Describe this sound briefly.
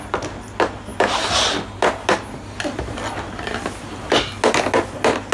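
Small plastic Tupperware Mini toy cups, saucers and plates being handled and set down on a plastic table: light clacks and knocks.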